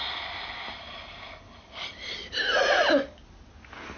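A person's breathy hiss close to the microphone, fading out, then a short wordless vocal sound that falls in pitch about halfway through.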